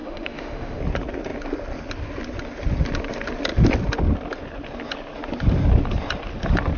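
Wind buffeting the microphone during a ride over rough ground, in uneven low rumbling swells, loudest about two and a half to three and a half seconds in and again near the end. Scattered sharp clicks and rattles come from the ride itself.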